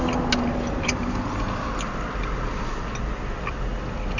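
A person chewing a mouthful of crispy chicken burger, giving a few soft, faint mouth clicks over a low steady background.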